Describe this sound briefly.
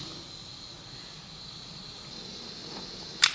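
Several sharp clicks as scissors cut a nylon strap.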